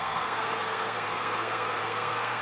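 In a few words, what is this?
motorcycle engine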